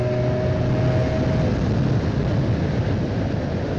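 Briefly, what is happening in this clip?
A Honda Dio AF18 two-stroke scooter engine runs at a steady note while it is being ridden.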